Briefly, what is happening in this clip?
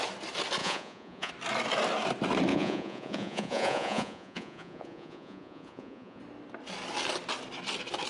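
Masonry trowel scraping runny mortar out of a plastic bucket and loading it into a grout bag: three spells of scraping and rustling.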